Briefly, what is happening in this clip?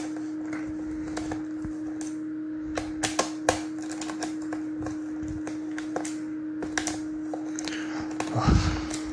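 Small screwdriver tip clicking and scraping in the screws of a laptop's plastic bottom panel: irregular light clicks, some in quick little runs.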